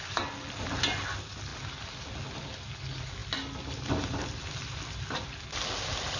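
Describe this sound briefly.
Chili and tomato paste sizzling in hot oil in a wok while a metal spatula stirs it, scraping against the wok now and then.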